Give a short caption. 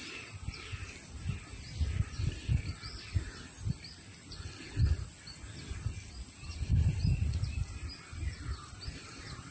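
Rural outdoor ambience: faint bird chirps over a steady high-pitched hiss, with irregular low bumps on the microphone.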